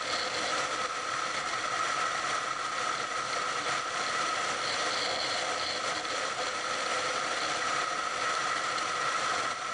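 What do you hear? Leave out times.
Motorcycle running steadily at road speed, a held engine and drivetrain whine over wind noise.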